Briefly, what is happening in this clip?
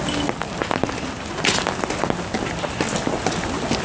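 Steady rain falling, an even hiss broken by irregular sharp taps of individual drops.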